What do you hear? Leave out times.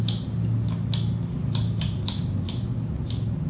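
Plastic being handled.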